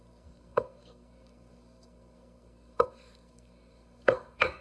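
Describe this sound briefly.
Chef's knife chopping peeled hard-boiled eggs on a wooden cutting board, the blade knocking on the wood.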